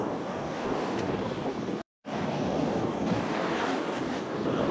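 Ocean surf washing and breaking around a swimmer, with wind buffeting the microphone. The sound cuts out completely for a split second about two seconds in.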